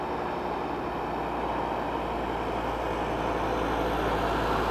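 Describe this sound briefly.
Canadair water-bomber aircraft flying past, a steady propeller-engine drone that grows louder.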